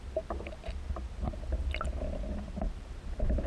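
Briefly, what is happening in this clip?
Water heard through a submerged camera housing.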